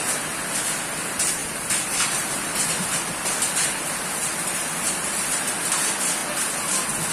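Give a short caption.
Heavy rain pouring onto muddy ground and puddles of standing water: a steady loud hiss with many short sharp ticks of drops striking close by.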